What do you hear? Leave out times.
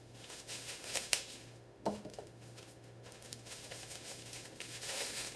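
Clear plastic packaging crinkling and tearing as it is opened by hand.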